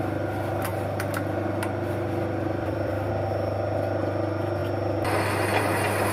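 Myford lathe running with a steady low hum, with a few light clicks near the start. About five seconds in a harsher hiss sets in suddenly as a twist drill starts boring into the spinning steel work.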